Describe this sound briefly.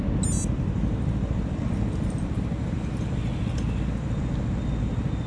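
City street traffic heard from a bicycle-mounted camera.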